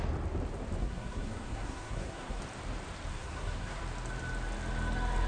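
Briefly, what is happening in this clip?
A few low thumps.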